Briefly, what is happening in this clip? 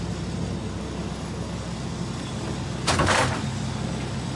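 Garbage truck's diesel engine idling steadily. Several times over it, bags and boxes are thrown into the rear-loader hopper and land with a sharp knock.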